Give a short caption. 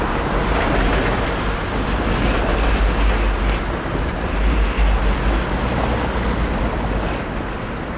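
A tram running past on a city street.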